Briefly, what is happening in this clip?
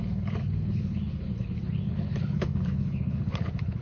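A small engine running at idle, a low, fast, even throbbing, with a few sharp clicks over it.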